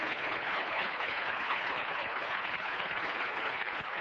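Studio audience applauding steadily, a dense, even clapping.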